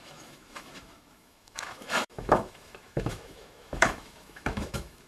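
Footsteps: a run of uneven steps starting about one and a half seconds in, roughly one every half to three-quarters of a second.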